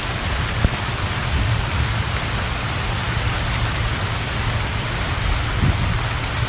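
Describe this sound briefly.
Heavy rain falling steadily on open water and a thatched roof, with an occasional sharper drip.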